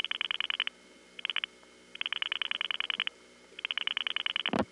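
Rotary-dial pulse clicks heard down a telephone line: four rapid trains of sharp clicks at about ten a second, with short pauses between them as each digit is dialled, then one louder click near the end.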